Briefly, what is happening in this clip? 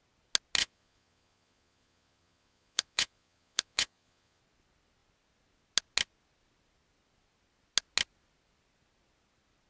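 Computer mouse button clicking, each click a quick double tick, about fifteen of them at irregular intervals over a faint steady hiss.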